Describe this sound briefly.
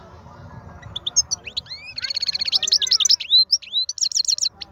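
European goldfinch singing.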